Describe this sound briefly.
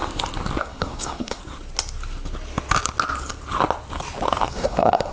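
A white slate bar being bitten and chewed right at a clip-on microphone: irregular sharp crunches and snaps of the hard, chalky material breaking between the teeth.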